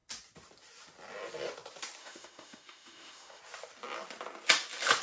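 Paper and cardboard packaging rustling and crackling as a parcel is opened by hand, with two sharp crackles near the end.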